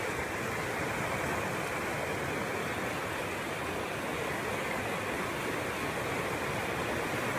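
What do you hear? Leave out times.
Muddy flash-flood water rushing across open ground with a steady, full rushing noise.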